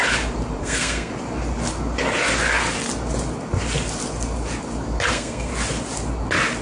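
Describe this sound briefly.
Hand kneading soft flour dough in a plastic mixing bowl: quiet squishing with a few scattered knocks of hand and bowl.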